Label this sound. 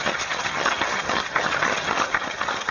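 applause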